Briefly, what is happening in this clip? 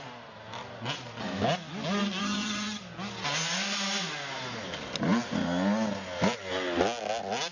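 Dirt bike engines revving up and dropping back again and again as several off-road motorcycles ride past one after another.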